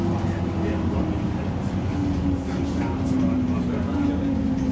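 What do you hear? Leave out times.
Volvo B6LE single-deck bus's diesel engine and drivetrain heard from inside the saloon on the move, with road rumble underneath.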